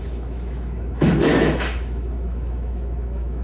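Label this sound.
knock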